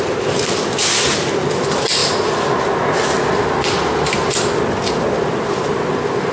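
A kitten at play on a tiled floor: a brief rustle about a second in, then a sharp click and a few lighter clicks and taps, over a steady background hum.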